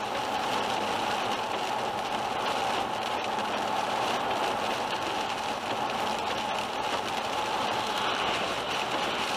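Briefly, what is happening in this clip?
Steady road noise of a car driving on a wet highway in rain, heard from inside the cabin: tyres hissing on wet asphalt and rain on the windscreen over a constant hum.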